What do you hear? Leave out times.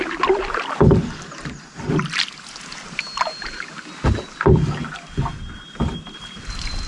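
Canoe paddling on calm water: paddle strokes dipping and pulling through the water, with sharp wooden knocks of the paddle against the cedar-strip canoe.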